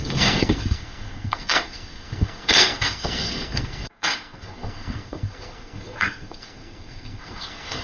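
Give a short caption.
Scattered sharp clicks and taps of hand tools being handled on a workbench, about six in all.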